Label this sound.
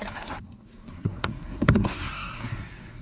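kayak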